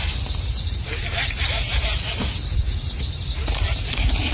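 Night insects chirring steadily in a constant high drone, with a few faint knocks about midway and near the end.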